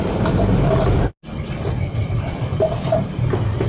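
Light metallic clinks of a steel drift rod shifting against the bearing spacer inside a motorcycle's alloy wheel hub while the wheel bearing is being knocked out, over a steady low rumble. The sound cuts out briefly a little over a second in.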